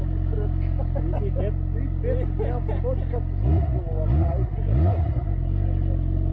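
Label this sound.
motor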